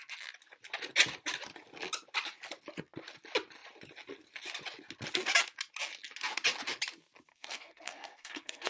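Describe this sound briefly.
A long latex modelling balloon being twisted and worked by hand into a balloon dog.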